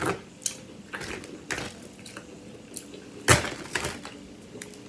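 Crispy breaded onion rings crackling as they are handled and pulled apart by hand: a run of short, irregular crunches and clicks, the loudest about three seconds in.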